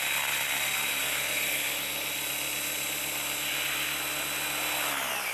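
Radio-controlled model helicopter's motor and rotor whining steadily at a high pitch, then winding down, falling in pitch and fading near the end as the rotor spins down after landing.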